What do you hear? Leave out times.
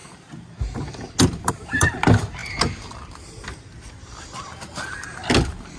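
Travel trailer's entry door being unlatched and pulled open.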